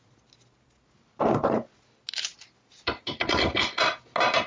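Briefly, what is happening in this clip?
Small steel parts of a Foley Automatic Filer Model 61 being handled and fitted together: a thumbscrew, springs and clamp arms clinking and knocking against each other and the cast-iron base. It comes as a string of separate clinks and knocks.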